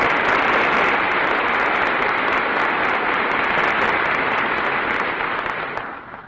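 A large audience applauding, a dense, loud patter of many hands clapping that dies away about six seconds in.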